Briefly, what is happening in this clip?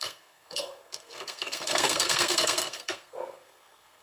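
Sewing machine stitching fabric in two short runs of rapid needle strokes, a couple of clicks first, sewing a single line of stitching along a fold; the sound cuts off abruptly.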